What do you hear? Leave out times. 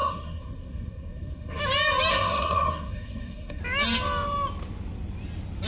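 Indian peafowl (peacocks) calling.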